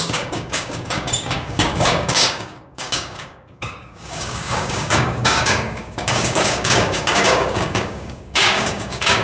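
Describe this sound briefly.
Tin snips cutting across a corrugated metal roofing panel: a steady run of crunching snips through the sheet metal.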